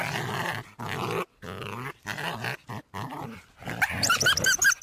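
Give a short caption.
Coyote calls: a run of rough, broken barking and growling sounds with a few short pitch glides, building to a loud burst of high-pitched yips late on.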